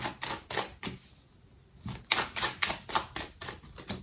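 A tarot deck being shuffled by hand, the cards clicking against each other in quick runs: one run, a pause of about a second, then another run.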